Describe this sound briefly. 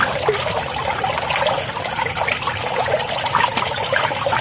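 Steady trickle of water running into an aquaponics fish pond, with faint scattered ticks.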